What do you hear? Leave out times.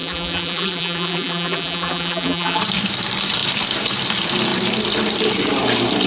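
Steady hiss like running or frying water, with fine crackles scattered through it.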